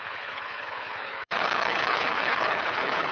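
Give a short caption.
Steady vehicle and traffic noise picked up by a dashcam inside a car's cabin, with no distinct events.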